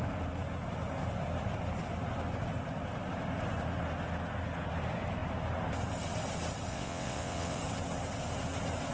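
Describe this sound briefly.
Heavy farm machinery running: a New Holland CR8.80 combine harvester working through maize, with a Fendt Vario 820 tractor and tipping trailer driving alongside. The steady engine and machine sound shifts abruptly several times as the shots change.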